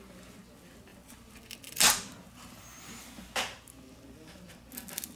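The adhesive under a Xiaomi Mi8 Lite's battery tearing and crackling as the battery is pried up out of the frame with a pry tool. There are short rips about one and a half and about three seconds in, the first the loudest, then a run of crackles near the end.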